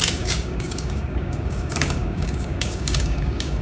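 Oracal 813 stencil mask film being peeled off a painted wooden sign, a faint, irregular crackle and tick as the vinyl lifts away, coming off cleanly.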